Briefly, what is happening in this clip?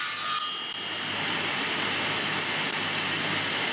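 Double-shaft circular log saw running.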